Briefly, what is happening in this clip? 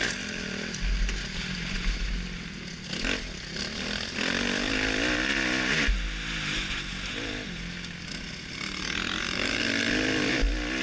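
Motocross bike engine heard from a helmet-mounted camera, revving up and dropping back again and again through the gears, with wind rushing over the microphone. A few sharp thumps stand out above the engine.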